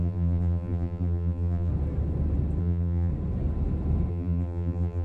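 Cabin noise inside an Airbus A321-211 climbing out after takeoff: its CFM56-5B turbofans and the rushing air make a deep, steady rumble with a faint steady tone above it. One short click sounds near the start.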